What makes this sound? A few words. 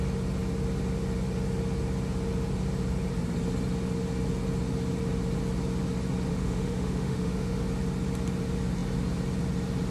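truck engine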